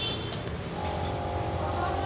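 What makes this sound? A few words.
voices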